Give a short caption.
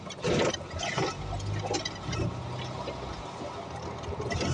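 Running noise heard inside a Volvo hybrid city bus on the move, with tyres hissing on a wet, slushy road.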